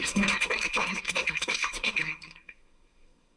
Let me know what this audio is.
Water in a metalic drinkbottle being shaken.